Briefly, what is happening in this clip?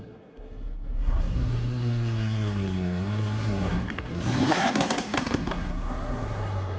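Sports car engines through aftermarket FI Exhaust systems, revving and accelerating through the gears, the exhaust note rising and falling in pitch.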